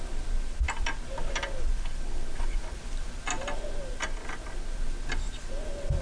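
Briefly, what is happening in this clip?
Scattered light clicks and taps of small die-cast model wheels being set down and nudged on a glass shelf.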